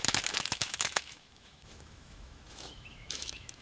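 Wet seaweed being torn off rocks and bundled by hand: a dense run of crackling and tearing for about the first second, then a few lighter rustles near the end.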